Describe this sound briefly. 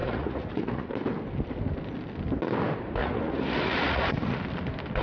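Aerial firework shells bursting in quick succession: a run of sharp bangs and crackling.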